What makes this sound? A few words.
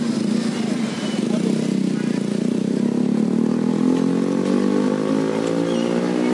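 vehicle engine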